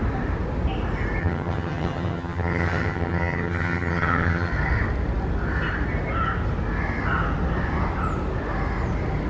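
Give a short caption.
House crows cawing repeatedly, with chirps from smaller birds around them.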